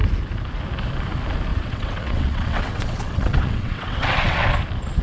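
Wind buffeting the microphone of a camera on a mountain bike riding down a dirt and gravel trail, with tyre rumble and a few short rattles from the bike. A brief rush of noise comes a little past three and a half seconds in.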